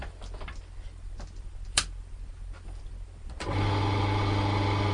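Small Clarke benchtop wood lathe's electric motor switched on and run for about two seconds, a steady hum with a strong low buzz, starting and stopping abruptly. It follows a few light clicks and one sharp click about two seconds in.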